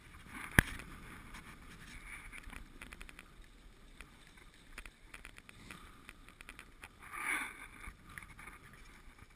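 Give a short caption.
Dog sled running along a packed snow trail: a steady hiss of the runners on the snow, broken by sharp knocks and clatter from the sled as it jolts.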